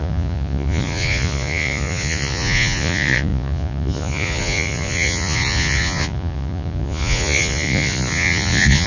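Black Sharpie marker drawn across vellum paper in three long strokes, a faint scratchy hiss with short breaks where the pen lifts, over a steady low hum. A soft thump about eight and a half seconds in.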